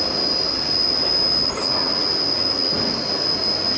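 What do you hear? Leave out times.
Factory machine running with a steady high-pitched whine over a dense mechanical noise.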